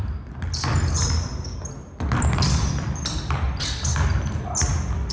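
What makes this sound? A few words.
basketball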